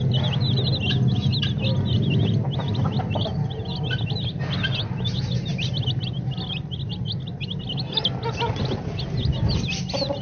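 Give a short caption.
A flock of baby chicks peeping nonstop, many high-pitched cheeps overlapping, over a steady low hum.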